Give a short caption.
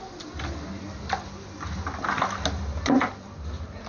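Wet, seasoned chicken pieces being handled and dropped by hand into a pot of curry.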